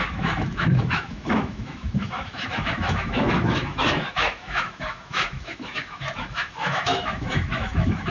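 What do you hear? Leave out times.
Two dogs play-fighting on carpet: quick, uneven panting and scuffling.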